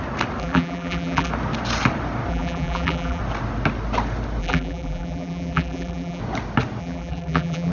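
A basketball dribbled on an asphalt driveway: sharp single bounces at uneven intervals, about one a second.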